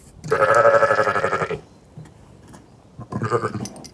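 Zwartbles sheep bleating twice: a long, wavering bleat of over a second, then a shorter one near the end.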